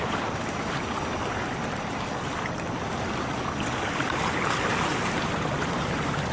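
Steady outdoor rushing noise, with a faint click about four seconds in.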